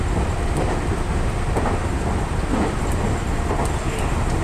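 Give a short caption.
Meitetsu electric multiple-unit train running at speed, heard from the front of the leading car: a steady loud rumble of wheels on rail, with irregular clicks and clatters from the track.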